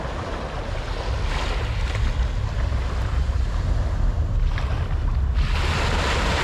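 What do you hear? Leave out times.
Small waves breaking and washing up a sandy shore, with wind rumbling on the microphone throughout.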